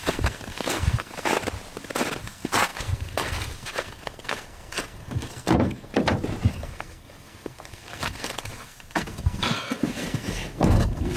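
Footsteps crunching on packed snow, about two steps a second. A clunk about halfway through as the Ford Transit Custom's driver door is unlatched and opened, then the door is shut with a loud thump about a second before the end.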